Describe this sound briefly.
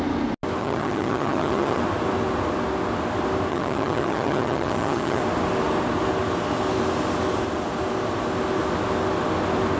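A freight train's container wagons roll past.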